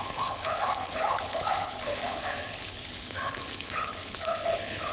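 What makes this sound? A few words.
beagles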